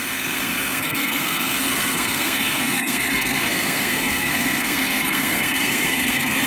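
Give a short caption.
Homemade venturi air blower running.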